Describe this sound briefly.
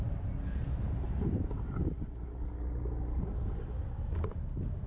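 Wind rumbling on the camera microphone, mixed with road traffic noise and a passing vehicle's hum.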